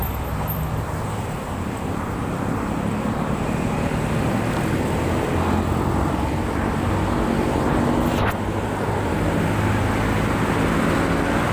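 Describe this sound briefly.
Steady traffic noise from a busy multi-lane city road: motorcycles, cars and vans passing close by, a constant low rumble.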